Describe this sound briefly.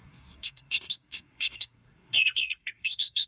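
Orange-headed thrush (anis merah) singing.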